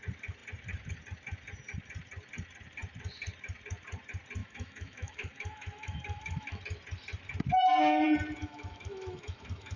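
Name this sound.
train horn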